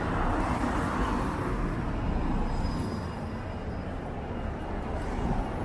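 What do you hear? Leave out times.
Street traffic: a road vehicle passes close by.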